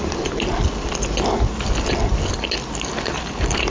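Close-up chewing of a mouthful of sushi roll with the mouth closed: a string of irregular small clicks and smacks.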